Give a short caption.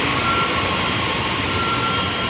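JR Central 315 series electric train rolling slowly alongside the platform and braking to a stop: wheel-on-rail rumble with the whine of its traction motors and inverter, steady tones plus a faint falling one.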